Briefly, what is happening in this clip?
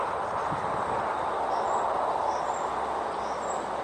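Steady outdoor background noise with faint birds chirping.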